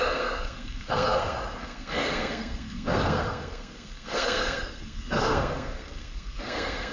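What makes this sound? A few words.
breathing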